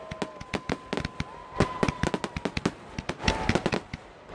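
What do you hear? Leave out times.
Aerial fireworks going off in a rapid string of sharp bangs and crackles, with a few long, steady whistles between the bursts.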